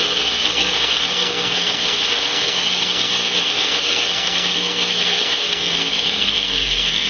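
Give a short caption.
Large heavy-duty belt sander running, its abrasive belt grinding the warped flange face of a cast-iron exhaust manifold flat: a steady, loud grinding hiss.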